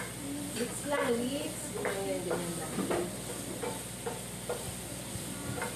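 Wooden spatula stirring and scraping shrimp in a frying pan, its strokes on the pan coming irregularly at first and then about twice a second, over the sizzle of the frying food.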